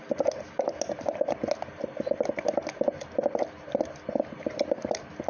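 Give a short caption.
Cream being beaten by hand in a steel bowl to churn it into butter: a fast, uneven clatter of the utensil knocking and scraping against the metal bowl.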